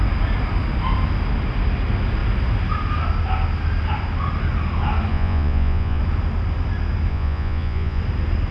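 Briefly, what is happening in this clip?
City street ambience: a steady low traffic rumble.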